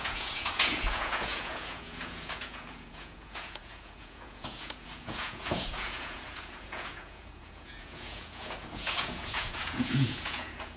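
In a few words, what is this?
masking paper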